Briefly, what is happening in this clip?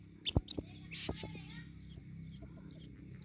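Female blue-crowned hanging parrots (serindit) calling: quick bursts of short, very high-pitched chirps.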